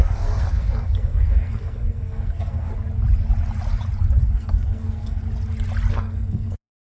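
Electric trolling motor on a kayak humming steadily as the kayak passes close by, under a heavy wind rumble on the microphone and light water sounds; everything cuts off about six and a half seconds in.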